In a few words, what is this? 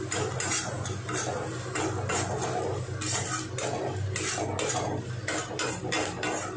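spatula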